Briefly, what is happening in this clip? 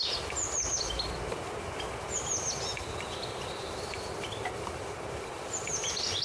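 Small garden songbird singing.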